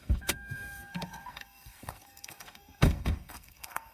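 A car door clunks open, the car's steady warning tone sounds for about two seconds, and then the door slams shut with a loud bang.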